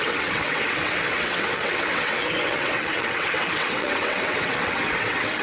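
Shallow stream rushing steadily over a row of stones, white water churning through a small riffle.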